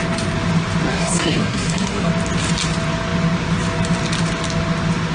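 A wrapped package of paper catalogs being picked up and handled: a few light crinkles and taps, the sharpest about a second in, over a steady low hum.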